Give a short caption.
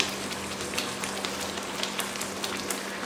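Sooji halwa sizzling in a non-stick pan as the added water cooks off, stirred with a wooden spatula that gives scattered light taps and scrapes against the pan.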